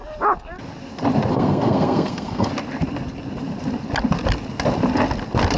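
A dog sled running over rutted snow: a steady scraping, crackling rush from the runners, with knocks and low thumps as the sled bumps along. A dog whines briefly at the very start.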